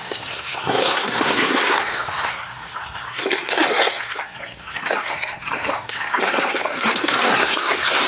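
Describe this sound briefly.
Shallow river water splashing and trickling as people wade and handle a cast net in it, with many small irregular splashes.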